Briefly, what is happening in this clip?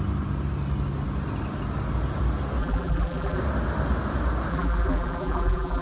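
Toll-road traffic: intercity coaches and cars driving past at speed, a steady low rumble of engines and tyres.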